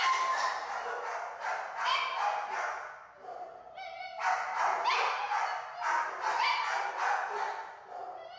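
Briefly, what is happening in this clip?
Shelter dogs barking over and over in their kennels.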